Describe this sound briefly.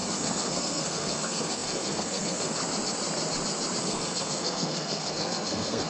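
A dense, steady chorus of cicadas chirring, over the rush of a shallow, rocky river.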